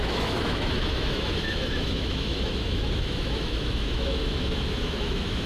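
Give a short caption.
A moving Inekon T8M-700IT tram's running noise, heard from a camera on the outside of its body, as a steady low rumble with wind buffeting the microphone.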